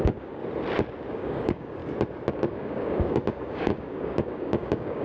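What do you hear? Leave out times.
Fireworks display: a rapid, irregular series of shell bursts and launch bangs over continuous crackling, echoing off the surrounding mountains.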